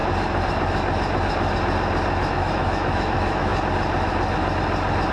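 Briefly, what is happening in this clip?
Case 2090 tractor's six-cylinder diesel engine running steadily just after starting, now that air has been bled out of its newly replaced fuel filters.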